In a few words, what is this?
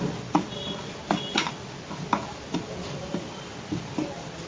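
spoon and bowl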